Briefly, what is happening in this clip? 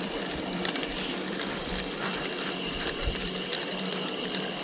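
Spinning reel being cranked to bring in a hooked fish: a quiet, steady gear whir with fine rapid clicking.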